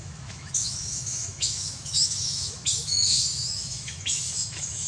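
Baby long-tailed macaque screaming: a string of shrill, high-pitched screeches, each under a second long, starting just under a second in, over a steady low rumble.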